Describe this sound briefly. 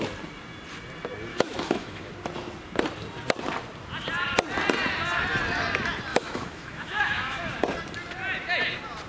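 Soft tennis rally: a hollow rubber ball struck by rackets and bouncing on the court, heard as a long series of sharp, separate pops.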